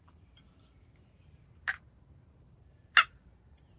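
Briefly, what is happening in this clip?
Wooden box turkey call scraped by hand, giving sharp hen-turkey yelps.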